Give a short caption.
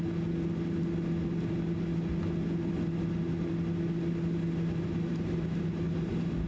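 Cabin noise inside a Boeing 737-800 while it taxis. The CFM56-7B jet engines at low taxi thrust give a steady two-note hum over a rumbling roar.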